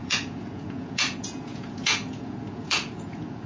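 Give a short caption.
Pressure flaking a stone Dalton point: sharp snaps as flakes detach from the edge under a handheld pressure flaker.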